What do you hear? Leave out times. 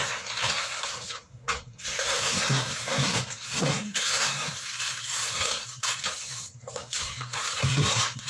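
Sheets of newspaper rustling and crinkling as they are folded and pressed by hand around a package, with frequent sharp crackles.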